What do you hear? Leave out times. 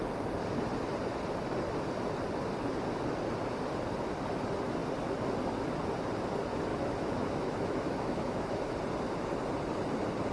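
Steady rush of a mountain torrent's water over rocks and a small waterfall.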